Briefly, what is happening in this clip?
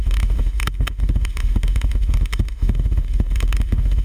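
Bicycle rolling over cobblestones, heard through a camera mounted on the bike: a loud, constant low rumble with a dense rattle of small jolts.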